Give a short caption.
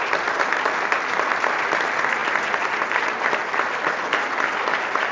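A large audience applauding.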